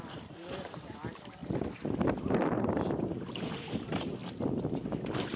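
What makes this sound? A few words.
wind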